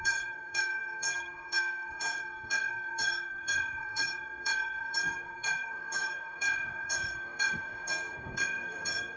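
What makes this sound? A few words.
crossing bell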